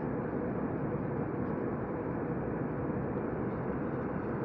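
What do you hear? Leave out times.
Steady cabin noise of an Airbus jet airliner in flight: the even roar of its turbofan engines and the airflow, with a steady hum beneath it.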